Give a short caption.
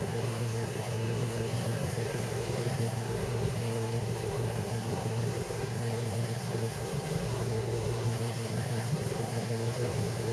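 Light airplane's engine and propeller heard from inside the cabin in cruise: a steady, even drone that does not change.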